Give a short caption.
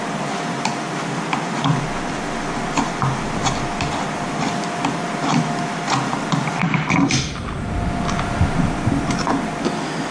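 A screwdriver working screws in a plastic motorcycle turn-signal housing: irregular small clicks and taps of the tool and parts.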